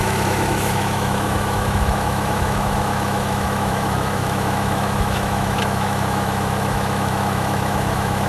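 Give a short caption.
Opel Astra G's 1.6-litre 16-valve X16XEL Ecotec four-cylinder engine idling steadily.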